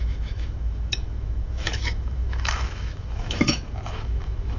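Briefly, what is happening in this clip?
Knife and fork clinking against a plate in a few scattered light clinks.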